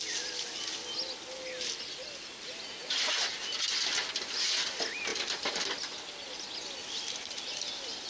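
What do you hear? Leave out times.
Armfuls of cut grass rustling and crackling as they are handled and dropped as a mulch layer over planted potatoes.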